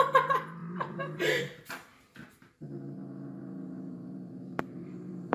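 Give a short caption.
Calico cat growling while guarding a small metal tin held in its mouth.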